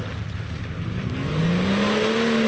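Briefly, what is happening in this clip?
Off-road 4x4 engines driving a rutted, muddy trail.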